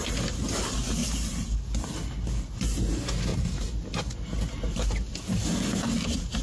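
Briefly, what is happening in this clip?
Rubber trim strip being pressed and run into a plastic dashboard gap with fingertips and a plastic fitting tool: irregular small clicks, taps and rubbing scrapes over a low steady rumble.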